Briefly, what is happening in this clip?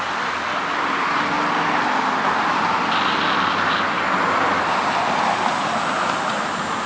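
Single-engine propeller aerobatic plane's engine droning steadily overhead, mixed with the steady hiss of road traffic.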